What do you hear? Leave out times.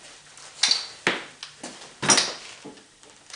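Metal hand tools clinking and clattering on a workbench as they are picked through and handled: a string of irregular sharp clanks and clicks, a few louder than the rest.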